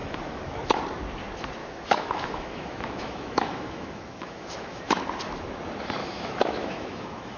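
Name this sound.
tennis ball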